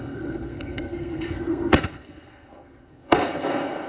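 Handheld firework tube firing into the air: two sharp bangs about a second and a half apart, the second followed by a short crackling tail.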